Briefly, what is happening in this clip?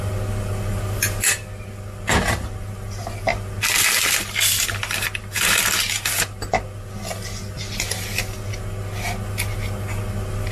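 Baking paper rustling and crinkling in spells as puff pastry is folded into parcels on it, with a few single sharp clicks over a faint steady low hum.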